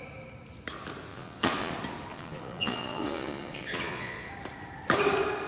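A badminton rally: sharp racket hits on the shuttlecock about once a second, the loudest echoing briefly in the hall, with brief shoe squeaks on the court floor.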